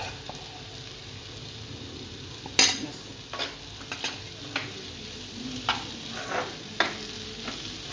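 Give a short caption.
Onion-tomato bhaji sizzling gently in oil in a nonstick pan while a metal spoon clinks and scrapes against the pan.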